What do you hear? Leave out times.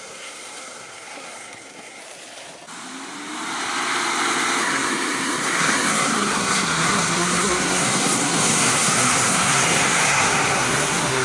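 4x4 engines running and revving as the off-road vehicles climb a slope.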